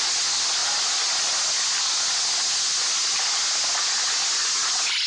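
A loud, steady rushing hiss with little low rumble in it. About five seconds in, its lower part drops away and only the higher hiss remains.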